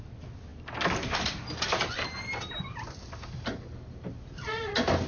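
Papers handled and shuffled on a desk, rustling in short bursts, with a brief pitched, wavering sound about four and a half seconds in.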